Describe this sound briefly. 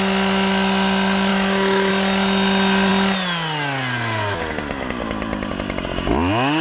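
Post-hole auger drilling fence-post holes.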